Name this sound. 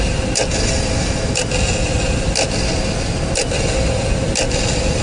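ticking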